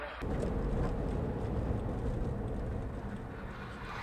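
Steady road and engine rumble from inside a moving car's cabin, starting abruptly about half a second in, with a couple of faint knocks near the end.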